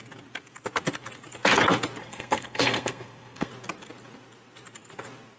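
Typing on a computer keyboard: an irregular run of key clicks, the loudest strokes about one and a half and two and a half seconds in, tapering off near the end.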